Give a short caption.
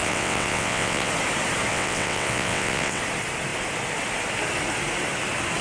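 Steady rush of a rocky mountain stream pouring over a small cascade.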